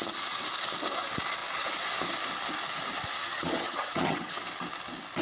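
Diluted masala sizzling in a hot aluminium kadai with onions and capsicum, as a perforated metal ladle stirs and scrapes the pan in repeated short strokes. The sound breaks off completely for a moment near the end.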